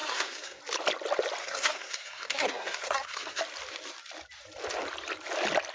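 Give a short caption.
Water splashing and sloshing in a plastic basin as papaya leaves are washed by hand, plunged and swished through the water and lifted out dripping.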